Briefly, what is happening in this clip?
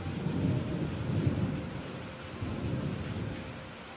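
Steady rain hissing.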